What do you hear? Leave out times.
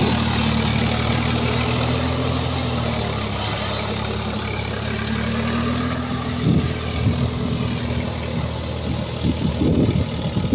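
Swaraj 744 FE tractor's three-cylinder diesel engine running steadily under load while driving a rotavator through flooded paddy mud.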